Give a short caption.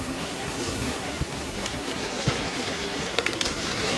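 Uneven low rumble of wind on the microphone, growing a little louder.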